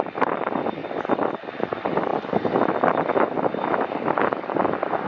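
Royal Navy AW101 Merlin helicopter running on the ground with its three turbines and rotors turning, a steady faint high whine over a gusty roar. Wind buffets the microphone, making the level rise and fall unevenly.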